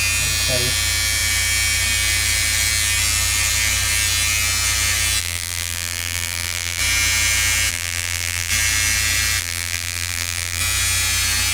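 Electric hair clippers running with a steady buzz while cutting hair.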